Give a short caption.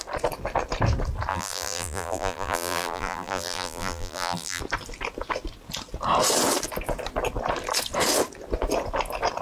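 Close-miked mouth sounds of a person eating spicy fire-chicken noodles: chewing with several loud slurps of noodles.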